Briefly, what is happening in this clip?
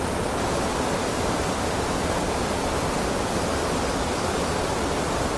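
Steady rush of a clear mountain river pouring over a low weir into shallow rapids.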